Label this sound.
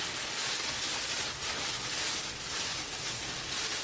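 plastic bag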